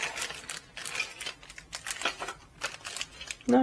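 A clear plastic bag of small parts crinkling and rustling as it is handled, in irregular crackles.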